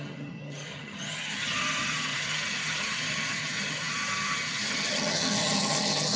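CNC wood lathe running with a steady motor hum. About one and a half seconds in, a high whine rises and holds while a hiss comes in, and the machine gets louder. The low hum swells again near the end.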